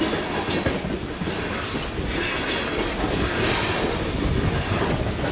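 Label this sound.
freight train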